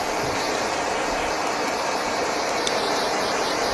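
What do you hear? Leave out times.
A small handheld propane torch hisses steadily as its flame shrinks heat-shrink tubing over a crimped butt splice.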